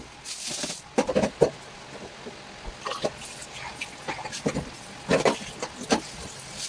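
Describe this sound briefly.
Kitchen handling sounds: a plastic bag rustling, with scattered short knocks and clatters of things being picked up and set down on the counter.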